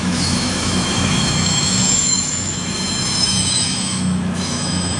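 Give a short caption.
Diesel multiple-unit trains at a platform.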